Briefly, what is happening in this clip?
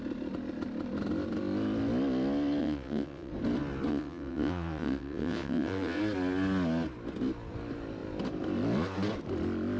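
Yamaha YZ250X two-stroke single-cylinder dirt bike engine revving up and dropping back again and again as the throttle is opened and shut over the track, with short dips in level between pulls.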